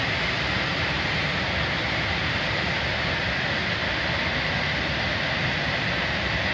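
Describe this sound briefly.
Giant commercial air-conditioner outdoor units running behind a louvered wall: a loud, steady rush of fan noise with a faint high whine in it.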